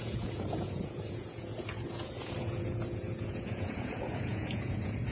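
Wind buffeting the microphone and water moving around a small boat, over a steady high drone of insects.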